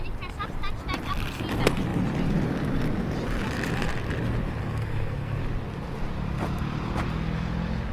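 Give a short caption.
Outdoor ambience of a low, steady rumble of road traffic.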